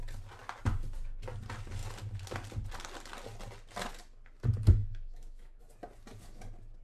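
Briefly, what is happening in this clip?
Hands handling a trading-card box and its plastic packaging: irregular crinkling and rustling.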